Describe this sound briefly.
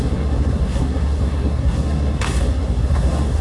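Steel plastering trowel scraping in long strokes over Venetian plaster, the tight finishing pass of the coat, with a few short sharp clicks of the trowel edge.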